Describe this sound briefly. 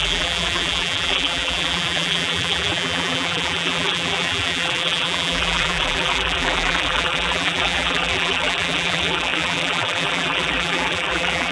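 Steady loud rushing noise from the onboard camera of a small two-stage amateur rocket climbing after launch: motor exhaust and air rushing past the body.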